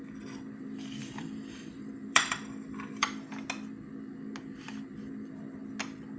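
Plates and a mug being shifted and set down on a glass-topped table: several light clinks and knocks of dishes, the loudest about two and a half seconds in, over a steady low hum.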